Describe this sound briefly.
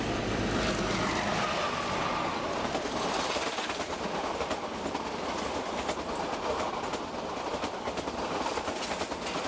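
YDM-4 metre-gauge diesel locomotive with an ALCO engine approaching under power, its engine sound growing steadily louder.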